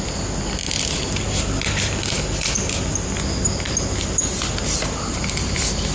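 A folded strip of A4 paper being creased and pressed by hand, rustling and crinkling, with scattered sharp crackles from about half a second in.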